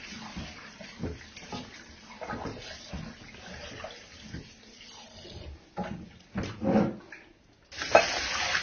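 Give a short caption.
Water running and splashing in a kitchen sink as vegetables are washed.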